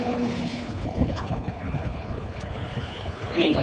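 A motor vehicle's engine running steadily under outdoor background noise.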